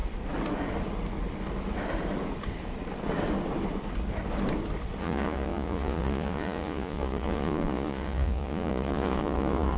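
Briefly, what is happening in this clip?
Mountain bike riding a dirt trail: tyres rolling over the ground, with wind on the microphone and frequent knocks and rattles from the bike.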